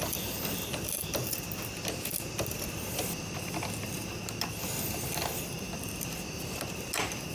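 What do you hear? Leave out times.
A hand tap turned in a bar tap wrench, cutting threads in drilled steel holes: faint, irregular sharp metallic clicks and ticks as the wrench is worked back and forth.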